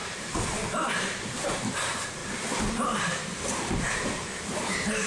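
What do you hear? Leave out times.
Indistinct voices of several people talking and calling out in a mat room, with a few dull thumps.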